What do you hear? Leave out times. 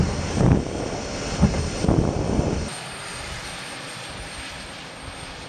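MAGMA unmanned aircraft's small jet engine heard from an onboard camera: a steady high whine over a loud rush of air, with buffeting thumps on the microphone.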